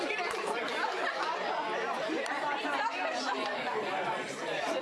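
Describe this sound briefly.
Indistinct chatter of many people talking at once, overlapping voices at a steady level.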